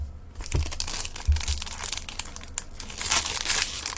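Foil wrapper of a 2022-23 Stature hockey card pack being torn open and crinkled by hand, a crackling rustle that builds about three seconds in. A few dull bumps from handling sound early on.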